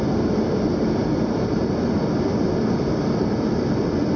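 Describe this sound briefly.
Steady cabin noise of an Airbus A321neo on approach, heard from inside over the wing: a constant low rush of engine and airflow with a faint steady whine above it.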